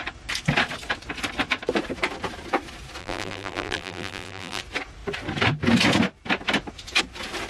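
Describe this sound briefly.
Clear acrylic fridge drawers being handled and set onto glass fridge shelves: a steady run of irregular light plastic clicks, taps and clatters, with crinkling of plastic wrapping.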